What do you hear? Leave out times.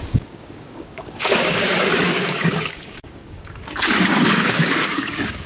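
Water poured from a clay pot, splashing into a bamboo-edged mud basin.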